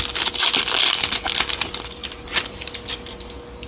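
Foil wrapper of a Topps Chrome baseball card pack crinkling as it is torn open and peeled back. The crackling is dense for about two and a half seconds, then thins out.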